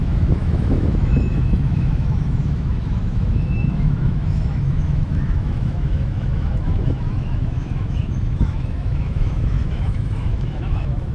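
Busy street traffic of motorbikes and cars, a steady low rumble with a murmur of passers-by over it.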